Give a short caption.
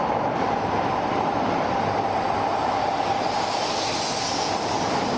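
E1 series 'Max' double-decker Shinkansen running through a station platform without stopping: a loud steady rush of wheels and air with a steady ringing note.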